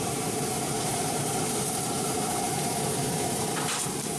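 Steady hiss and hum from a pellet grill running hot at about 500°F: the ribeye sizzling on the open grate over the grill's running fan, with a faint even drone underneath.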